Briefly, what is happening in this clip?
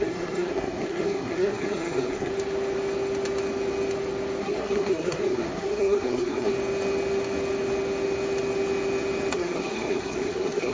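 TIG arc from an AHP Alpha-TIG 200x welder running at about 60 amps on steel tubing while filler rod is fed in, a steady hum over hiss that holds even without a break.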